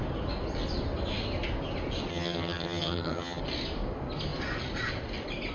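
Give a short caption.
Cloud forest ambience.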